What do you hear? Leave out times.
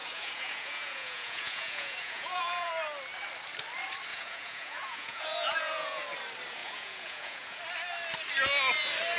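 Wave-pool water sloshing and splashing.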